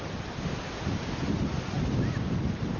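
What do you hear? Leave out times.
Wind on the microphone: a steady hiss.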